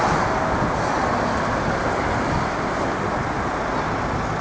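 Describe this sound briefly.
City-centre road traffic: engines and tyres of passing cars and buses, with no siren.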